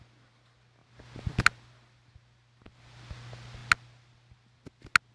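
Fingers tapping on a phone touchscreen: a few sharp taps, two close together one and a half seconds in, one near four seconds and one after five, with two soft hisses between them and a faint steady low hum underneath.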